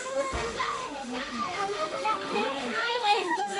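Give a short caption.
A crowd of young children talking and calling out all at once, their overlapping high voices forming a continuous, lively chatter.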